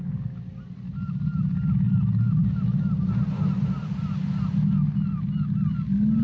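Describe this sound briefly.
Whale calls heard through a hydrophone lowered from the boat.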